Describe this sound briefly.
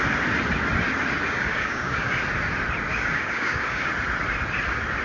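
A huge flock of crows calling all at once, a steady din of overlapping caws.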